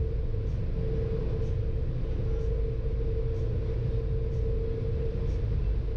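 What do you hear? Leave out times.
Inside the cabin of a Citroën C6 2.7 V6 HDi diesel at autobahn speed: a steady low rumble of road and drivetrain, with a constant hum held at one pitch over it.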